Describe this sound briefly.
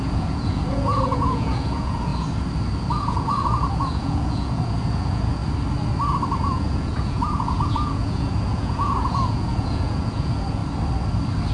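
Wild birds calling.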